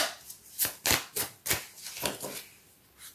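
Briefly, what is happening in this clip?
A tarot deck being shuffled by hand.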